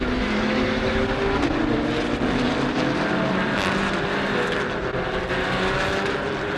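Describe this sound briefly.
A pack of GT and touring race cars driving past together, many race engines running at once and overlapping.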